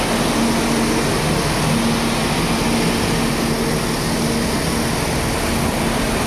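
Farm tractors' diesel engines running steadily with a constant hum, over a steady rushing noise, as they pass spraying disinfectant through the street.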